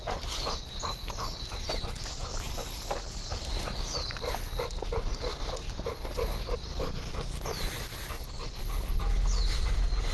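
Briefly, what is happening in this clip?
Golden retriever panting on a leash walk, with footsteps on an asphalt path.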